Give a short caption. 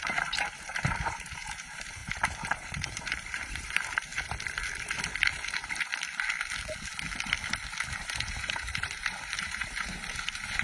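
Underwater sound picked up by a diver's camera: a steady rush of water with dense crackling clicks.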